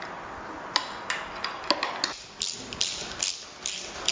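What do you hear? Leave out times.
Socket ratchet wrench clicking as it backs out a front fork top mounting bolt: a few scattered clinks.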